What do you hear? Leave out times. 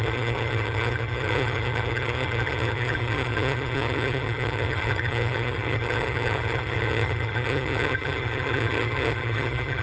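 Side-by-side UTV engine running at a steady cruise while driving a gravel road, a constant low drone with no changes in pace.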